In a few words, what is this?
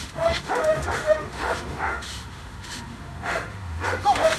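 dog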